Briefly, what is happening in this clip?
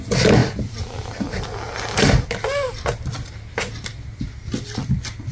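Light plastic clicks, knocks and rattles from a three-tier ball-track cat toy as a kitten paws at it, its paws patting the hardwood floor.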